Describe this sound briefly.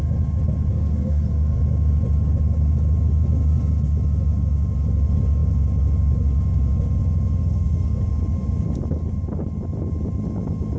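Turbocharged 12-valve VR6 with an open downpipe, heard from inside the cabin while driving.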